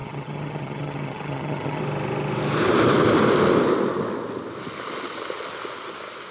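Sound-design swell for a logo: a low steady drone of several held tones, then a surge of rushing noise about two and a half seconds in that peaks a second later and slowly fades away.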